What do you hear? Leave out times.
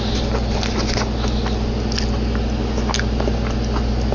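Mouth-close chewing of a deep-fried, Hot Cheeto–crusted carne asada burrito, lips closed: soft, scattered wet mouth clicks and small crunches.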